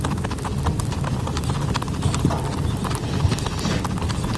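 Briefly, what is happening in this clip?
Guinea pig chewing food, faint rapid clicking crunches.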